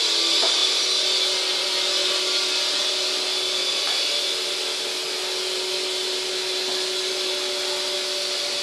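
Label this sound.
hiss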